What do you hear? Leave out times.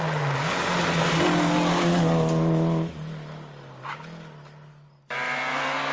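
Rally car engines revving hard through a stage, the pitch climbing under acceleration and dropping at each gear change and lift-off, over several passes joined by abrupt edits.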